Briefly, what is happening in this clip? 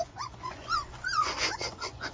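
Young Miniature American Shepherd puppies, about five weeks old, making faint, scattered short squeaks and whimpers as they play.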